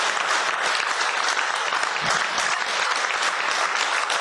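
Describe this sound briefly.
Audience applauding steadily after a spoken-word poem.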